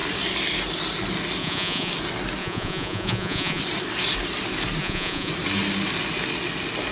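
Thick eggplant masala frying in oil in a wok, a steady sizzle, while it is stirred with a spatula.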